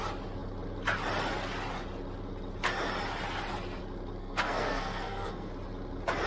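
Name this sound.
concrete scraping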